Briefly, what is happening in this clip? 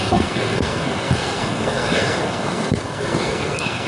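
Walking on a trail, with a rain jacket rustling against the microphone and a few sharp handling knocks on the camera.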